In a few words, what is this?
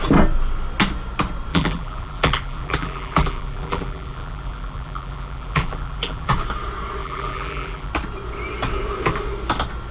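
keyboard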